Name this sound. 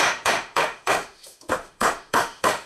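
hammer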